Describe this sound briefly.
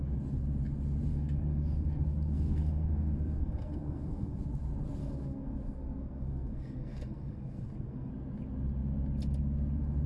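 Toyota Hilux pickup on the move, heard from inside the cab: a steady low rumble of engine and road noise that swells and eases several times, with a few faint ticks.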